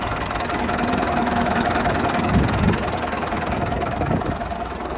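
Hanomag tractor's diesel engine idling steadily.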